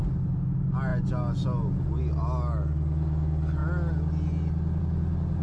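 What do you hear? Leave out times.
6th-gen Camaro SS's V8 heard from inside the cabin at highway cruise.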